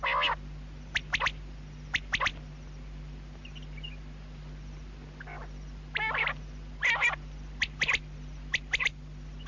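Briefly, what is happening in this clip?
Common quail calling.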